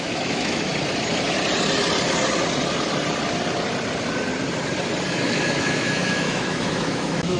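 Steady city traffic noise, with engines running, as a car pulls away and drives off down the road.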